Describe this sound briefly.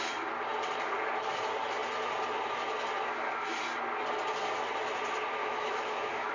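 RIDGID K-60 sectional sewer machine running steadily, its electric motor spinning 7/8-inch cable down a clogged areaway drain, with occasional sharp clicks.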